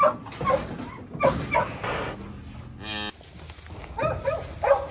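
Cur cow dogs barking, a string of short, sharp barks repeated through the moment.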